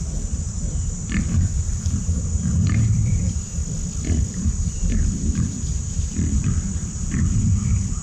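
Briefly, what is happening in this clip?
Wild hogs grunting at close range in irregular low puffs, with short higher calls between them, over a steady high insect drone.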